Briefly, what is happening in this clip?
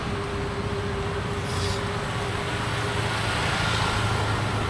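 Outdoor traffic noise: a steady low rumble of road vehicles with a faint engine hum.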